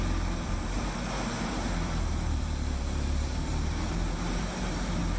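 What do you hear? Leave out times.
John Deere 644K wheel loader with a front-mounted snowblower working hard through a snowbank: a loud, steady heavy-machine drone from its diesel engine and spinning blower.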